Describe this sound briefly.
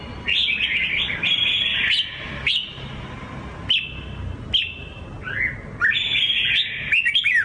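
Red-whiskered bulbul singing.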